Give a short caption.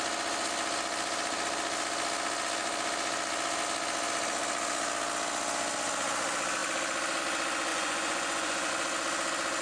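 Engine-driven Instaprime vacuum-assisted self-priming pump running steadily while its suction hose draws water and air from a small, shallow sump.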